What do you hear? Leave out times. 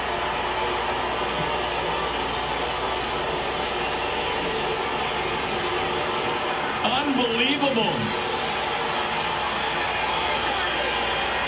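Ballpark crowd noise from a televised baseball game after a home run, heard through a TV speaker: a steady wash of crowd sound.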